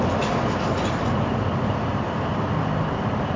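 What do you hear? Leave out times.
Steady outdoor background rumble, like distant traffic.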